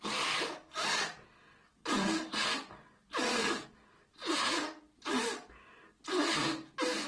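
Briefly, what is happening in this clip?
A man blowing his nose into a paper tissue again and again.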